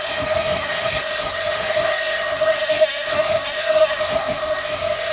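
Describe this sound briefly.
A 280 CFM server fan running: a steady high whine over a constant rush of air.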